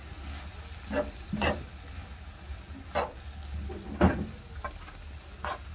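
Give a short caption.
A metal spoon stirring shishito peppers and dried anchovies in a nonstick frying pan, with a soft sizzle of stir-frying over low heat.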